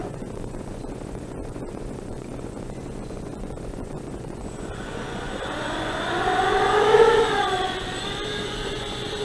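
Small carbon-fibre quadcopter's four 2840kv brushless motors and three-blade 6x3 props running as it hovers: a loud, steady whirring rush. About halfway through, a motor whine comes in and rises and falls in pitch as the throttle changes.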